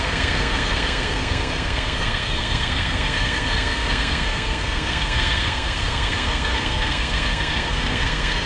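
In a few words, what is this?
motorcycle engine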